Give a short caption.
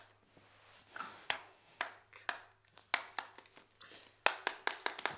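Sharp clicks and taps from a TV remote control being jabbed and knocked about.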